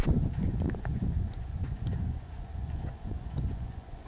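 Low, irregular wind rumble buffeting a camcorder microphone outdoors, starting abruptly as the footage cuts in.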